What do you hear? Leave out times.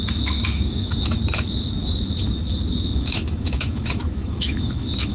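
Short scraping strokes and small clicks as the enamel is scraped off the copper winding wire of a motorcycle stator, baring it for a joint. Crickets chirr steadily underneath.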